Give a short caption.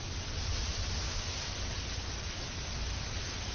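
Steady wind noise on the microphone: a low, fluttering rumble under an even hiss.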